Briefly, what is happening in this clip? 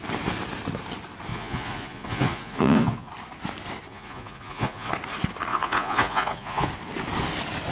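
A thin nylon tote bag being handled and unfolded, its fabric rustling and crinkling.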